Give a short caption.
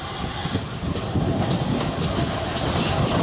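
GWR Saint class two-cylinder 4-6-0 steam locomotive No. 2999 'Lady of Legend' approaching with a train, its sound getting steadily louder as it nears.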